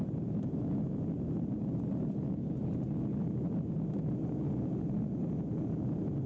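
Cabin noise inside a Boeing 757-200 climbing after takeoff: its two Pratt & Whitney PW2037 engines at climb power and the rush of air past the fuselage make a loud, steady, low-pitched noise.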